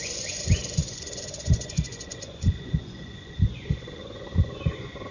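Heartbeat recording: a double lub-dub thump about once a second. Behind it run steady high rainforest insect tones, and for the first half a western diamond-backed rattlesnake's rattle makes a high dry buzz.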